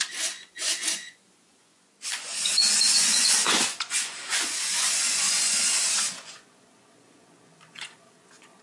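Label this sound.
toy electric motor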